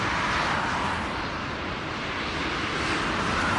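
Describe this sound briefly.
Boeing 747-8's four turbofan jet engines at takeoff power, a loud continuous jet roar as the airliner takes off and climbs overhead.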